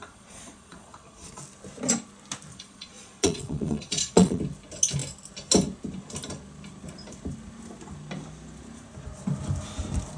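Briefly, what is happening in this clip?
Metal bar clamps being laid across a glued-up wooden body blank and set in place.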